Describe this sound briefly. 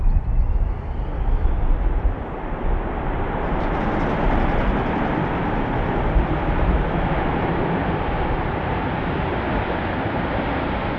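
Boeing 767's twin jet engines in reverse thrust just after touchdown: a rising whine as they spool up, a steady roar.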